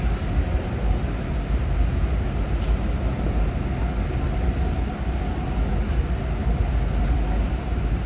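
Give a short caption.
Steady outdoor background of traffic: a low rumble with a faint steady hum and no distinct events.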